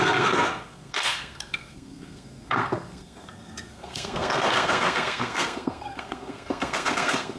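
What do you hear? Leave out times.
Hand filing and abrading of a small metal ring.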